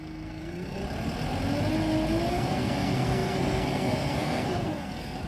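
Tata Hitachi Shinrai backhoe loader's diesel engine revving up under hydraulic load as the front loader arm is raised, holding at high revs, then easing back down near the end.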